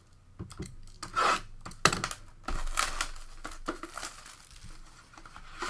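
Plastic shrink wrap being torn and crinkled off a sealed trading-card box. The irregular crackling starts about half a second in.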